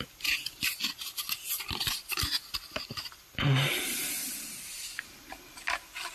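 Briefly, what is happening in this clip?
Handling of cardboard View-Master picture reels and a plastic View-Master viewer: small clicks, rubbing and scratching.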